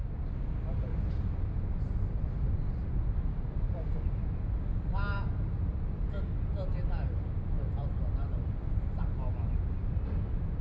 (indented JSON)
{
  "title": "ZhongAn Park, Taipei City - Sitting in the Park",
  "date": "2014-05-05 15:08:00",
  "description": "Sitting in the Park, Traffic Sound, The sound of a group of chefs chatting, Environmental Noise",
  "latitude": "25.06",
  "longitude": "121.52",
  "altitude": "16",
  "timezone": "Asia/Taipei"
}